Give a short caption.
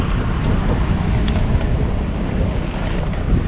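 Rumble of a cyclocross bike's tyres on a dirt course, with wind rushing over the microphone and scattered clicks and rattles from the bike over bumps.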